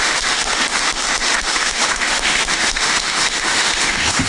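Audience applauding: many people clapping at once in a dense, steady round of applause.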